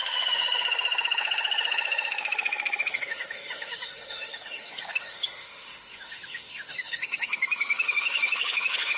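Little grebe giving its whinnying trill: a long, rapid trill that falls slightly in pitch and fades out about two and a half seconds in, softer trilling after it, then a second trill swelling up from about six and a half seconds in.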